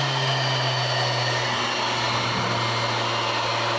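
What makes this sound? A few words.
orbital sander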